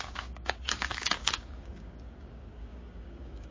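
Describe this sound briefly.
Thin plastic zip-lock bags crinkling as they are handled and shuffled, in irregular bursts with short pauses between.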